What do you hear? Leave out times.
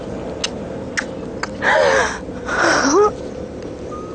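A person crying in gasping sobs.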